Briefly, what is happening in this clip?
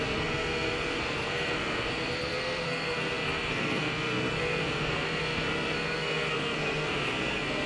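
SYMA X5HC-1 quadcopter's motors and propellers whining steadily and loudly, heard right at the drone's own camera, the pitch wavering slightly up and down as the motors adjust to hold the drone in the wind.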